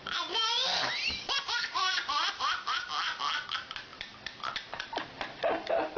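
A toddler laughing in a long run of short laugh bursts, about three a second, with high squeals about half a second in.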